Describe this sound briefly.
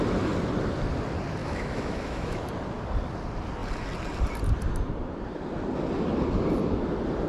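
Surf breaking and washing up the beach, with wind rumbling on the microphone; the noise swells and eases with the waves.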